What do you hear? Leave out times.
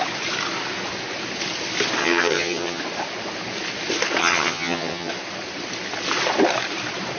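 Water running steadily through a stone-lined channel at a stream.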